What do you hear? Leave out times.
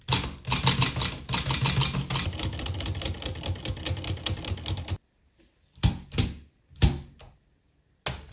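Smith Corona Silent manual typewriter being worked by hand.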